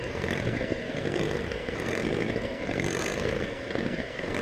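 Electric mixer running steadily on low speed, its beaters churning cake batter in a bowl.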